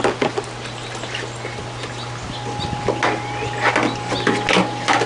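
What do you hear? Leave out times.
An Airedale puppy plays with a plastic tub of water on wooden deck boards: irregular knocks, clatters and splashes as the tub is pawed, dragged and lifted in its mouth.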